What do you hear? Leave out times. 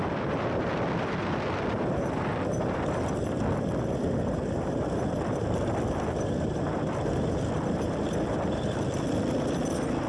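Dirt bike being ridden: its engine running under a steady, loud wash of wind noise on the microphone, with no clear change in engine pitch.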